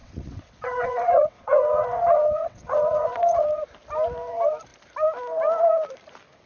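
Beagle baying on a rabbit scent: five drawn-out, ringing bays in quick succession, beginning about half a second in.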